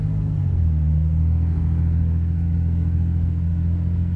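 Car engine and road drone heard from inside an open-top convertible while driving: a steady low hum whose note changes about a second in, then holds.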